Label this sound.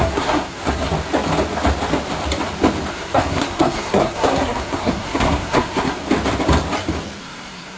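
washing machine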